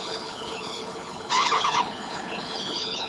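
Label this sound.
goose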